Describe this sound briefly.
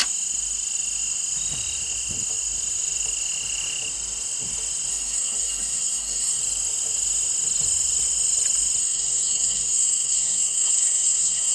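A steady, high insect chorus trills throughout.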